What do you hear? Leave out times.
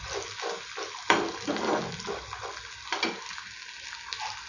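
Chopped onions sizzling in hot sesame oil in a kadai while being sautéed toward golden brown, with a steady frying hiss.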